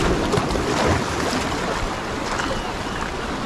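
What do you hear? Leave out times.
Small sea waves surging and washing over rocks, a continuous hiss of surf.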